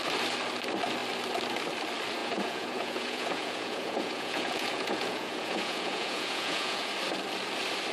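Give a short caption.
Heavy typhoon rain pelting a car's roof and windshield, heard from inside the moving car as a dense patter of drops that swells in gusts, over a faint low steady drone.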